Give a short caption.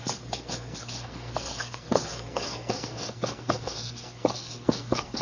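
Felt-tip marker squeaking and scratching on a flip chart as large letters are written: a quick, irregular run of short strokes.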